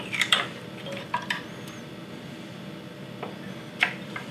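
Small metal parts clicking and clinking as a choke lever and its linkage are handled and fitted on a small-engine carburetor. There are a few quick clicks at the start, two more about one and a half seconds in, and one sharp click about four seconds in. A steady low hum runs underneath.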